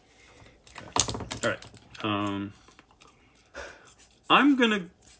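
Hands handling polymer clay and tools on a work table, giving a quick run of sharp clicks and taps. These are followed by wordless voice sounds: a short level hum, then a louder 'hmm' that falls in pitch.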